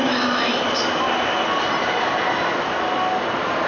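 Steady murmur of an outdoor crowd, with many indistinct voices over a continuous noisy background.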